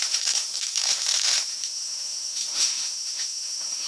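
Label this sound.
plastic packaging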